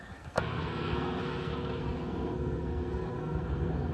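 A small boat's motor running steadily at an even pitch, under wash and wind noise. It cuts in abruptly about half a second in.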